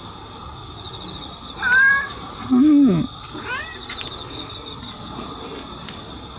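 Domestic cat meowing: a short rising meow about one and a half seconds in, a louder, lower call right after, then another brief rising meow.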